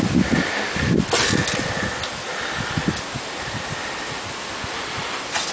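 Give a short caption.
Scattered sharp knocks and clicks with shuffling noise in between, from someone moving about and handling things inside a stripped, rusted bus body.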